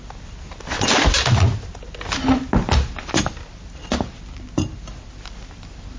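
Movement in a small office: a short rustle and a dull thud, then four sharp knocks about two-thirds of a second apart, each fainter than the last, before low room tone.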